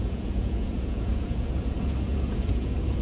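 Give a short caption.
Steady road noise of a vehicle driving on a snow-covered highway: a low rumble with tyre hiss.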